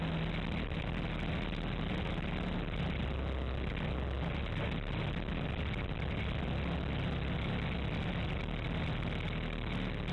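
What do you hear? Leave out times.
Kawasaki Teryx4 UTV's V-twin engine running while under way on a dirt road, with steady wind and tyre noise through the open cab.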